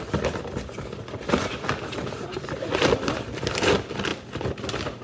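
Reusable plastic grocery shopping bag crinkling and rustling as it is shaken out and opened, in several loud bursts.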